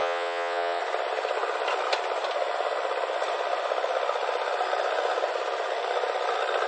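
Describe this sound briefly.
A backhoe loader and tractor at work: diesel engines running steadily while the backhoe bucket digs and scrapes soil and tips it into a tractor's metal trolley. There are several loud clatters and rattles of earth and bucket against the trolley.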